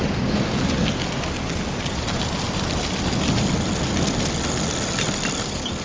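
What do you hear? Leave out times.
Steady whirring hiss with scattered light clicks as paper pinwheels spin and gears turn.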